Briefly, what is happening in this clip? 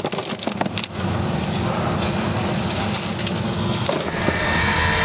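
Industrial tumbling drum machine running with a steady rumble while a load of metal brake shoes is tipped into it.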